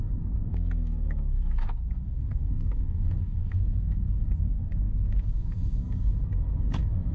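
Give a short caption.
Citroën car heard from inside the cabin while driving: a steady low engine and road rumble, with the engine note falling and rising as the car changes speed, and a few light clicks and knocks.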